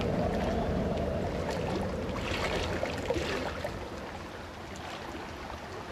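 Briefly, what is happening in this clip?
Choppy water splashing and rushing around a sailing radio-controlled J-Class model yacht, with scattered small splashes, gradually fading down.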